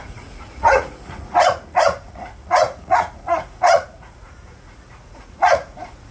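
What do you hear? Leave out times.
American Bully puppy barking.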